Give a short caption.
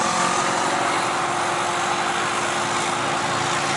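Side-by-side off-road vehicle engines running along a dirt trail, the engine note rising and falling with the throttle, with several louder swells as machines pass close by.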